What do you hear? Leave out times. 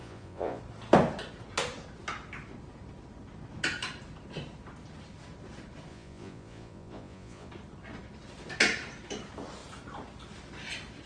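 Scattered clinks and knocks of cutlery, plates and cups being handled at a dinner table while people eat.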